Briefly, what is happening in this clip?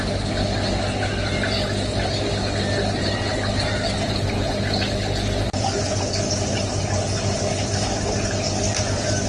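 Aquarium water pump running: a steady trickle of water over a low electrical hum.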